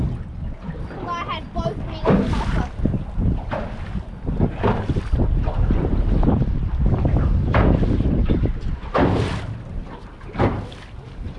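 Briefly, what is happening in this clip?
Wind buffeting the microphone and choppy water slapping against a small boat's hull, with a steady low rumble and many short splashy knocks.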